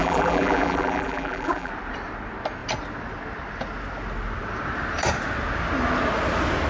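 Lug nuts being threaded onto an alloy wheel and turned with a lug wrench: a few light metal clicks, with one sharp, loud metallic clink a little before five seconds in, over steady background noise.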